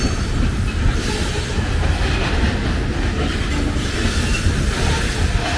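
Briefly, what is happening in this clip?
Covered hopper cars of a freight grain train rolling past close by: a steady low rumble of steel wheels on rail, with irregular clicks and clanks as the wheels pass over the track.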